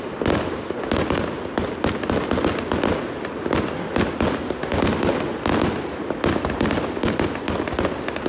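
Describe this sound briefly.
Aerial fireworks exploding overhead in a dense, rapid barrage of bangs and crackles.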